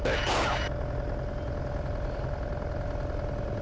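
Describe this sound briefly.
Cessna 182's piston engine and propeller heard from inside the cabin, a steady drone with a constant hum, while the plane rolls on the runway.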